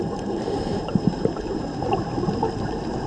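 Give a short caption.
Muffled underwater noise heard through a camera's dive housing, with a scuba diver's breathing: a few short hisses of inhalation through the regulator and gurgling rumbles of exhaled bubbles.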